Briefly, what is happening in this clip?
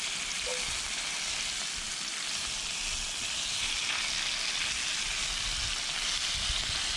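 Smallmouth bass fillets frying in a pan on a barbecue grill, sizzling steadily.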